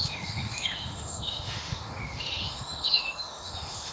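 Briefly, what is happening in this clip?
Small songbirds chirping and singing over a steady outdoor hiss.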